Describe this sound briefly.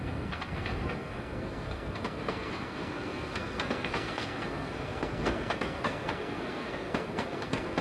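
Three-car Class 117 heritage diesel multiple unit running past close by: the drone of its underfloor diesel engines under the rapid clickety-clack of wheels over rail joints.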